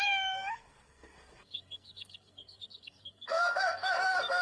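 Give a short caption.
A string of different animal calls, one kind after another with abrupt switches.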